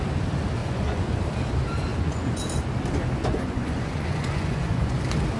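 Steady low rumble of street traffic, with a few short, light clinks of metal spoons against stainless steel cups and pots.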